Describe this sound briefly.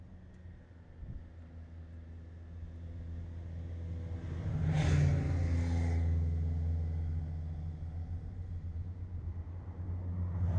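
Motor vehicles passing close by.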